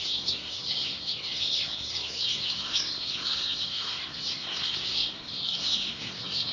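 Small songbirds chirping and twittering, many short high notes overlapping in a continuous chorus that fades out at the very end.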